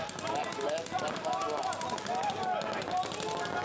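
Tournament paintball markers firing in rapid, continuous streams, many shots a second, with several guns overlapping. Voices call out over the fire.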